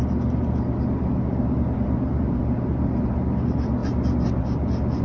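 Pencil sketching on sketchbook paper, light strokes over a steady low electrical hum.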